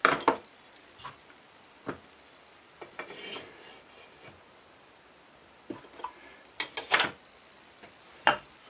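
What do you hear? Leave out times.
Irregular sharp knocks and metal clinks from a plane iron being fitted into a wooden hand plane and set with light hammer taps.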